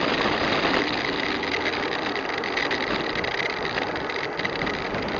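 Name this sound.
wind noise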